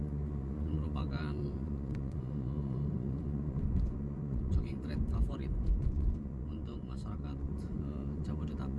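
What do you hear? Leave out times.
Steady low road and engine rumble of a moving car, heard from inside its cabin.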